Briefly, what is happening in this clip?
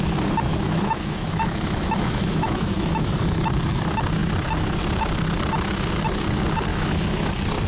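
Hughes 500 helicopter hovering with a steady drone.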